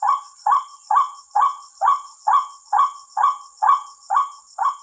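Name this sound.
waterhen call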